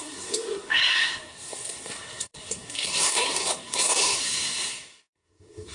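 A few short rustling and scraping sounds, broken by brief drop-outs.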